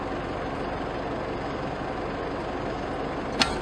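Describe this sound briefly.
Steady hum of an idling vehicle engine, with scattered sharp clicks and knocks and two short runs of quick ticks.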